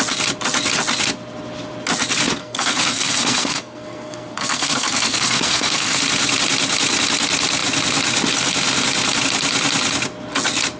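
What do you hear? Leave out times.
Teletype Model 33 ASR printing at speed, its typing mechanism clattering.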